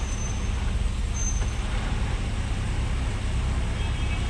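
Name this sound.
truck engine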